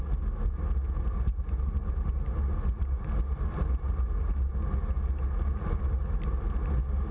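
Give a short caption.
Steady deep wind rumble on the camera microphone with the hiss of bicycle tyres rolling on wet asphalt, the bike moving along at a constant pace.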